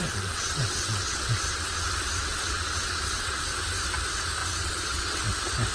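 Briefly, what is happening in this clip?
Steady, continuous chorus of insects, high-pitched and unbroken, with scattered faint soft thumps and rustles.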